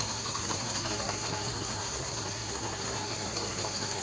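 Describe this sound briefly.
English Electric Class 40 diesel locomotive 40012 'Aureol' running past on a train of coaches: its engine's rumble with the class's high turbocharger whistle on top, a steady whine that rises a little.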